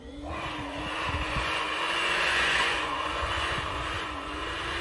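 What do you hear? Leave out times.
A latex balloon being filled from a helium canister.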